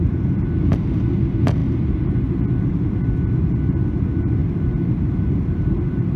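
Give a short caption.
Steady cabin noise inside a Boeing 737-800 in flight: a loud, even rumble of engines and airflow.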